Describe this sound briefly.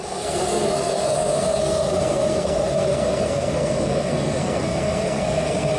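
JetCat P160SX model jet turbine in a radio-controlled Eurofighter EF-2000, running at a low setting with a steady whine and a high whistle as the jet taxis in after landing.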